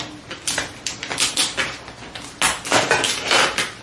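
Cooked Dungeness crabs being broken apart by hand: a run of irregular sharp cracks and snaps of shell as the legs are broken off, loudest about two and a half to three seconds in.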